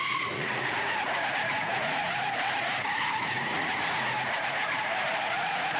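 Car tyres screeching in one long, continuous squeal. The pitch dips slightly about half a second in and then holds steady.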